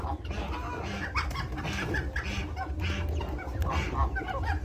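Chickens clucking: a run of short, irregular calls coming several times a second.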